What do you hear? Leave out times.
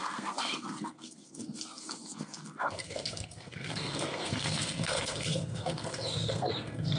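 Hand scrubbing and sloshing of soapy water on a motorcycle, with farm animals calling.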